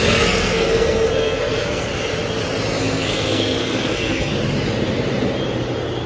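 Road traffic going by: a motorcycle passes close about half a second in, the loudest moment, followed by the steady hum of vehicles on the road.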